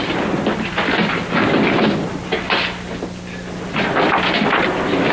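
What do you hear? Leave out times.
Irregular knocks, scrapes and clatters of a room being searched, with drawers, doors and objects being moved, over a faint steady hum.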